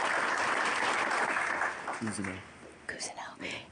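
Light audience applause that fades out after about two seconds, followed by faint murmured voices.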